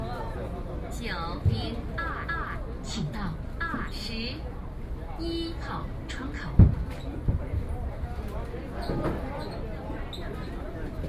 Bereau of Consular Affairs, Taipei City - broadcasting
Waiting for passport, Counter broadcasting, Sony PCM D50 + Soundman OKM II
9 August 2013, 15:05